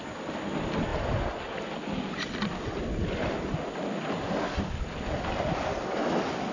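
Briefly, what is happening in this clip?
Wind buffeting the microphone with water splashing against a canoe, a steady rumbling rush.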